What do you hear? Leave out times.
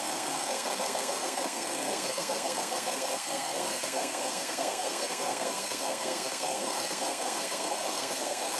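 Electric hand mixer running steadily, its beaters whipping liquid cream in a stainless steel bowl as it thickens.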